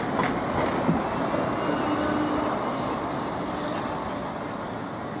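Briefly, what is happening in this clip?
Škoda ForCity low-floor tram passing close by, its wheels rumbling on the rails with sharp clicks over the track joints.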